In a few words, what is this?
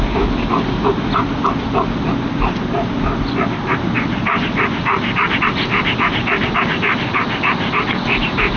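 dog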